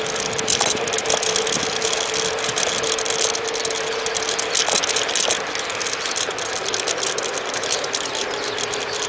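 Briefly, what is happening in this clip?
Xplorer Ambassador electric scooter riding along a street.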